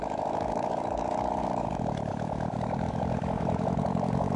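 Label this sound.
kart engine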